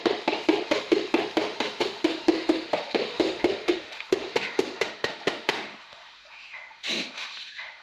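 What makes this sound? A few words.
bucket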